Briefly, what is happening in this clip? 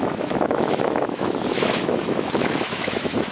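Wind buffeting the microphone over the rush of water along the hull of a Farr 6000 trailer yacht sailing under spinnaker.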